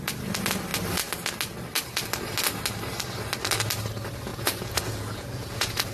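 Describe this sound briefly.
Diwali crackers and a matchstick chain burning.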